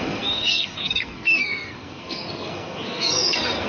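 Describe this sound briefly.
Sea surf washing steadily.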